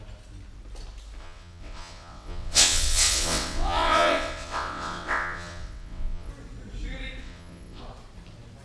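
Practice swords clashing in a quick exchange about two seconds in, a sharp clatter of blows with some ringing, followed by loud shouting. There is echo from a large hall.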